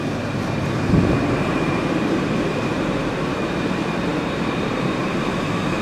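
Steady whirring and rushing noise with a faint high whine from a Segway personal transporter rolling along, getting somewhat louder about a second in.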